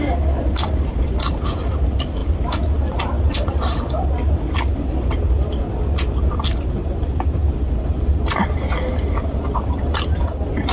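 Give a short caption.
Close-miked chewing and lip-smacking of tilapia fish curry and rice eaten by hand, with many short, irregular wet clicks. A steady low hum runs underneath.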